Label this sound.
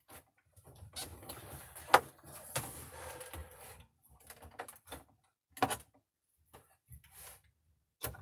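tool handling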